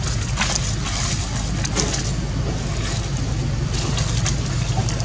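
Steady low rumble, with a few short clicks and rustles scattered through it.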